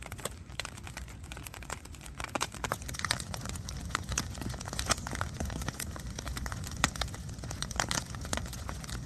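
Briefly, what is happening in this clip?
Large bonfire of uprooted tree stumps and brush crackling.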